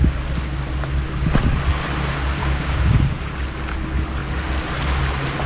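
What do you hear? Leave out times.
Sea waves washing onto a pebble beach.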